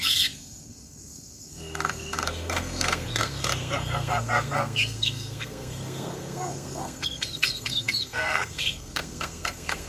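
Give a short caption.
Male Javan myna (jalak kebo) singing: rapid runs of short harsh chattering notes broken by a few whistled glides.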